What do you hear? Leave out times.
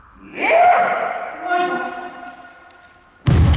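Kendo kiai, long drawn-out shouts ringing through a large gymnasium.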